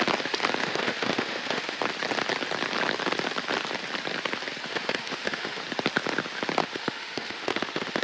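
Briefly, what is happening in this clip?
Heavy rain falling steadily: a dense, even wash of drops with many small sharp taps as they strike surfaces.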